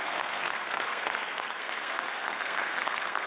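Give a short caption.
Concert audience applauding at the close of a solo piano performance.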